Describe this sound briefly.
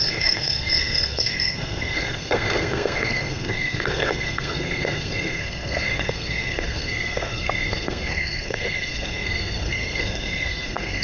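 Night insects chirping in fast, steady pulses.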